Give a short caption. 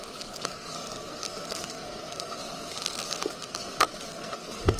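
Lake water rushing and splashing against a tube towed behind a motorboat as it bounces across the boat's wake.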